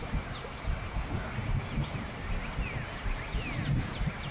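Countryside nature ambience: many short, falling bird chirps over a steady hiss, with irregular low thumps underneath.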